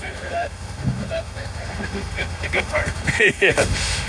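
A vehicle engine idling with a steady low rumble under faint background talk, then a man's loud voice briefly near the end.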